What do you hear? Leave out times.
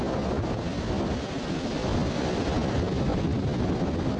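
Steady wind rumbling on the microphone over the surf of a beach, heaviest in the low range.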